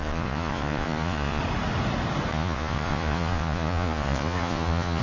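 Steady low rumble of outdoor background noise with a few faint ticks, and no single distinct event.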